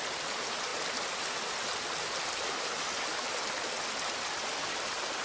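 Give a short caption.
Torrent water rushing steadily.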